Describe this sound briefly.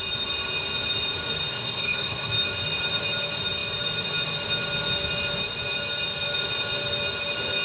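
Fabric hangar door's drive running as the door rolls up.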